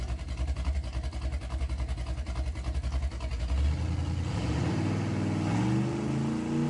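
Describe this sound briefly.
Drag truck's 440 big-block V8 running.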